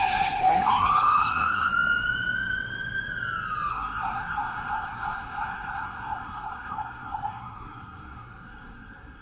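Police siren: a slow wail sinks, then rises again. About three and a half seconds in it switches to a fast yelp of roughly three sweeps a second, then goes back to a rising wail, fading steadily throughout.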